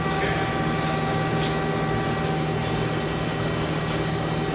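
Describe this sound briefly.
Hyd-Mech S-23A horizontal band saw running through a cut in metal stock, a steady machine hum with a few faint ticks.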